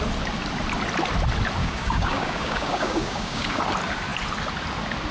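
Water dripping and lapping around a kayak as it is paddled, with small splashes and clicks and a steady low rumble of wind on the microphone. There is a louder low thump about one and a half seconds in.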